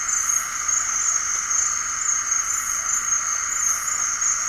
Frog Forest
This was recorded in 2009 in a forest near Mulu in Sarawak, Malaysia on the island often referred to as Borneo.
Ambience, Borneo, Forest, Frogs, Insects, Malaysia, Mulu, Night, Rain, Tropical